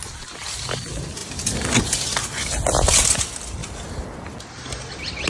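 Vehicle-to-load adapter plug being unlatched and pulled from an MG4's charging port, and the port closed: a light click about one and a half seconds in, some handling noise, then a loud quick burst of plastic knocks near the end.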